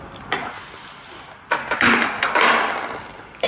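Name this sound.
tableware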